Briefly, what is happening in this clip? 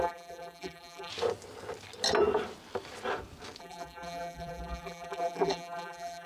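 Knife slicing and scraping the skin off a raw ostrich leg: irregular scrapes and clicks, with a few sharper knocks.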